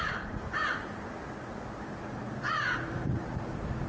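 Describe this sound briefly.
A crow cawing.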